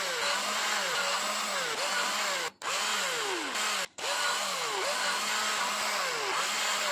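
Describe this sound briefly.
Electric drill boring holes through a thin plastic baby-bottle cap.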